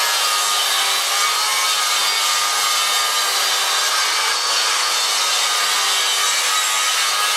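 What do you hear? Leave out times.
Table saw ripping solid oak boards: the blade runs steadily under load through the cut.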